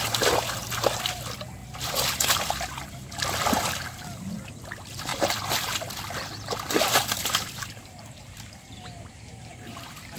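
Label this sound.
water splashing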